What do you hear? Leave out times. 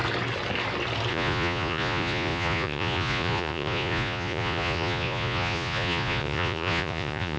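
Kitchen tap running into a basin of water spinach while hands swish and rinse the leaves.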